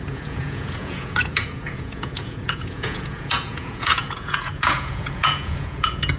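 Metal fork mashing banana in a glass bowl, the fork clinking irregularly against the glass; the clinks grow louder and more frequent from about one and a half seconds in.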